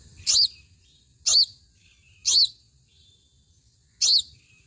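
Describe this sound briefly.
House sparrow giving single sharp chirps, about eighteen in all at uneven intervals, some in quick pairs.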